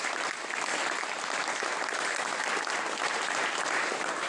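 Audience applauding: dense, steady clapping from a room full of people.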